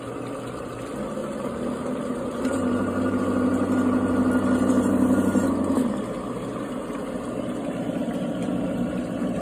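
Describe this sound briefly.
Engine sound from an RC car's hobby-grade sound module, played through its on-board speaker.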